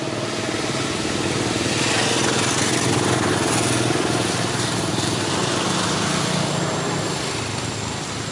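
A motor vehicle's engine passing by, growing louder to a peak about three seconds in and then fading.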